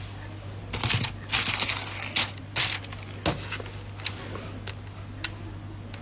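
A small plastic zip bag of diamond-painting drills crinkling as it is handled and set down on the plastic-covered canvas, with a few sharp clicks, then three faint ticks later on.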